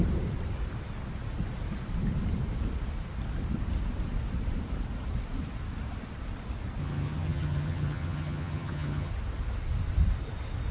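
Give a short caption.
Steady rain hiss with low thunder rumbles swelling and fading several times.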